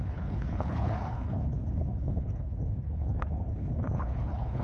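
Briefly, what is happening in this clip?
Wind buffeting the microphone in a steady low rumble, with a few short faint ticks above it.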